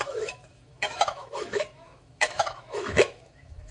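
An upturned metal can of Nestlé cream knocked and tapped to empty the last of the thick cream into a plastic bowl: a string of sharp, irregular knocks, roughly one or two a second.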